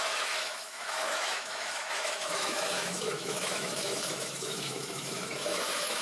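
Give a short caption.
Hot tap water running and splashing into a plastic tub of .223 brass cartridge cases, which clink against each other as they are swirled to rinse out the tumbling soap.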